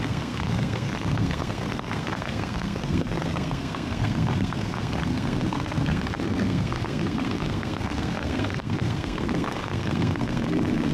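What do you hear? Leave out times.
Steady rain, drops pattering densely on a fabric umbrella overhead.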